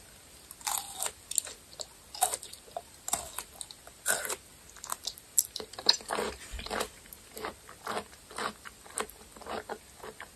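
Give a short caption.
Close-miked eating sounds.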